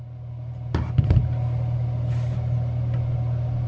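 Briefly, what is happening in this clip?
Mallet blows on a small metal basket-weave stamp, pressing the pattern into tooling leather.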